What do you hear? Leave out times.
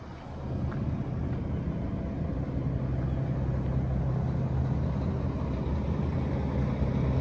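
Mack E7 inline-six diesel in a Mack Vision semi tractor (460 hp, emissions deleted) idling with a steady, even drone.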